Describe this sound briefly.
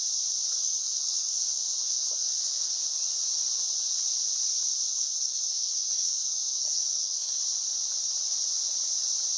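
Steady, unbroken high-pitched drone of an insect chorus, with no pauses or change in level.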